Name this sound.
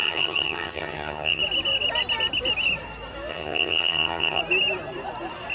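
whistle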